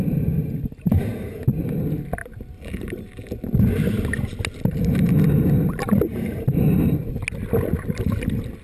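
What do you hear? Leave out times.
Underwater camera audio of a freediver with a speargun.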